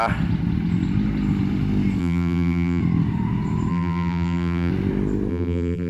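Motorcycle engine idling steadily, with a brief word spoken over it at the start.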